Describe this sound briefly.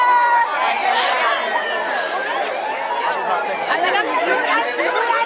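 A crowd of people talking and calling out over one another, many voices at once.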